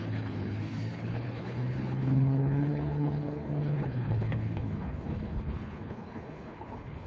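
A nearby engine runs loudly, its note swelling for about four seconds and then fading lower, over the steady rumble of freight cars rolling past.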